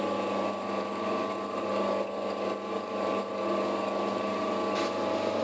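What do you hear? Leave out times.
Optimum TU 2404 benchtop metal lathe, converted to CNC with stepper motors, running steadily and cutting a small metal bar, with a whirring hum.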